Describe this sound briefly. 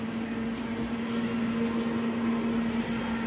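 A 4000-watt skylight searchlight running: its cooling fans blow steadily under an even low hum.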